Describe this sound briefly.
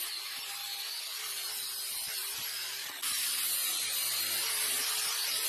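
Angle grinder running against a steel sword blade, the sound changing abruptly several times between cut-together clips.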